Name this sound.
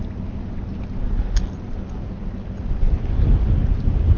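wind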